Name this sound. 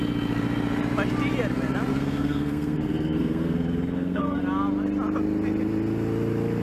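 motorcycle engine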